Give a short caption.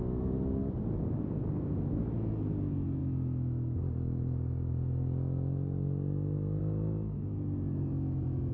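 1999 Suzuki SV650S V-twin engine through an Akrapovic full-system exhaust, accelerating and easing off as the bike is ridden. Its pitch climbs and falls several times, with two short dips in level where the throttle closes.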